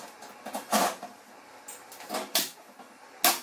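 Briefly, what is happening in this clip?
Solid-wood kitchen cabinet being fitted: several sharp wooden knocks and bumps as its doors and panels are handled.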